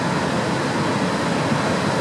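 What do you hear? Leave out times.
Heavy sea surf breaking around rocks, a steady rush of noise that swells slightly now and then, with wind on the microphone.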